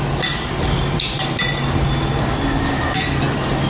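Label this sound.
dog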